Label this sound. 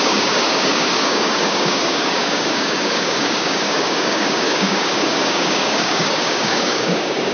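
stream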